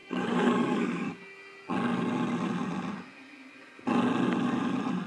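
Dachshund growling in play, three long growls of a second or more each with short pauses between.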